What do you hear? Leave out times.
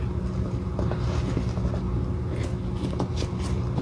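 Gloved hands handling a thin rubber sole-protector sheet and pressing it onto a glue-coated leather boot sole: soft scattered crackles and small clicks.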